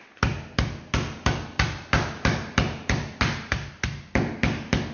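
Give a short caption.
A wooden rolling pin beating a block of cold butter flat between sheets of parchment paper on a countertop.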